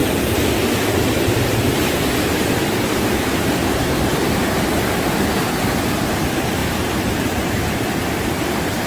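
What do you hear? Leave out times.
Rain-swollen monsoon stream rushing over rocks: a steady, loud rush of water with no break.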